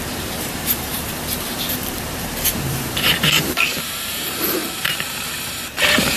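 Small 3D-printed plastic puzzle pieces being handled and picked from a pile on a tiled tabletop. Faint rubbing with scattered light clicks as the pieces knock together, the sharpest about four and a half seconds in.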